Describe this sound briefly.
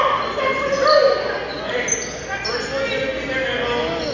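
Basketball game in a large echoing gym: a ball bouncing on the hardwood court while players and spectators call out.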